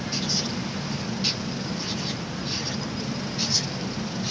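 Crayola marker tip scratching on paper as numbers are written: a string of short, high strokes, the loudest near the end, over a faint steady low hum.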